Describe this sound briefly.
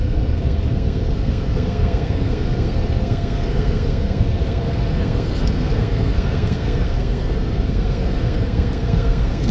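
Steady low rumble of a car driving on a wet, slushy road: engine and tyre noise heard from inside the vehicle.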